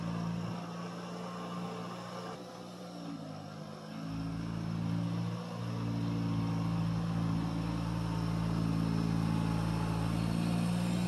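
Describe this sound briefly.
Satoh S650G tractor engine running steadily.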